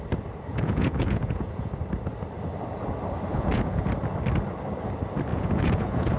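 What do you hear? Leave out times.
Diesel-electric multiple unit (DEMU) passenger train running along the track, heard from aboard: a steady rumble with sharp, irregular clicks of the wheels over the rails, and wind buffeting the microphone.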